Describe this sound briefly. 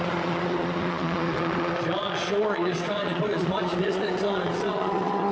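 A pack of four-cylinder pro-stock race cars racing around a short oval, many engines running at high revs together.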